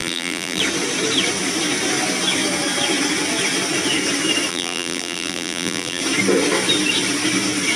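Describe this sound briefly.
Small birds chirping in short, scattered calls over a steady background hiss of outdoor ambience.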